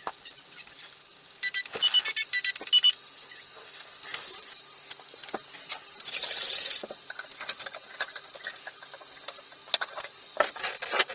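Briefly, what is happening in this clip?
Hand tools and an axe being handled on a workbench.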